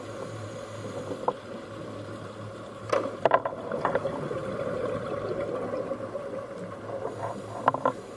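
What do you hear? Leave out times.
Muffled underwater noise picked up through an underwater camera.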